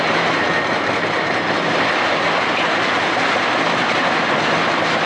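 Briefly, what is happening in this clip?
Several Komatsu PC450LC excavators working at once. Their diesel engines run under a dense, continuous clatter of steel buckets and grapples crunching and dragging through broken concrete and rebar.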